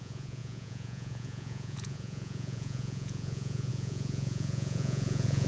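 A motor vehicle's engine hum, low and steady in pitch, growing louder over the last few seconds. A single brief click sounds about one and a half seconds in.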